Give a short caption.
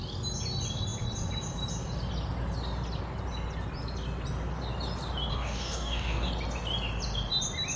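Outdoor ambience of many small birds chirping and singing rapid, high trills over a steady background hiss.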